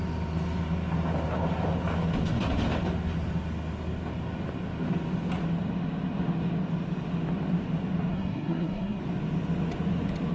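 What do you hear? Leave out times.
Diesel engine of a crawler excavator running steadily as it digs rock to load a tipper truck.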